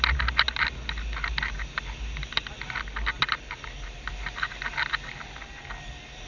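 Wind on the microphone: a steady low rumble with many quick, irregular clicks and crackles.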